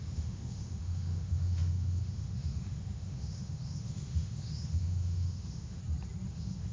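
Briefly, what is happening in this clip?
Outdoor ambience: a steady low rumble under a thin high whine, with faint quick chirps repeating throughout.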